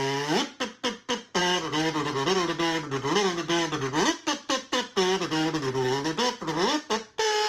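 Performance Edition kazoo with a built-in pickup, played acoustically and unamplified: a buzzy hummed tune in short phrases with sliding pitch, ending on a held note.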